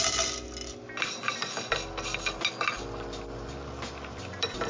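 Whole black peppercorns poured into a pan for toasting: a loud rattling clatter as they land at the start, then scattered light clicks as they roll and are moved about in the pan.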